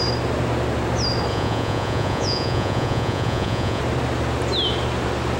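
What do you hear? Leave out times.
Outdoor ambience.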